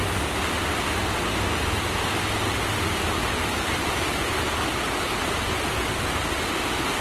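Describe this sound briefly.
Two-stream waterfall pouring over a lava ledge and splashing into its plunge pool: a steady, unbroken rush of falling water.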